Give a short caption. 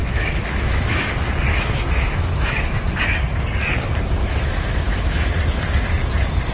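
Mallard ducks quacking.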